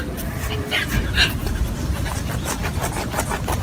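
Shiba Inu panting and sniffing with short breaths, then scratching at loose sandy soil with its paws as it digs.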